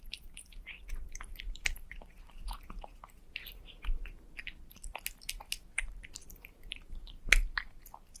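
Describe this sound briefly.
Cats eating wet cat food mixed with egg yolk from a glass plate: wet chewing, with irregular sharp clicks throughout.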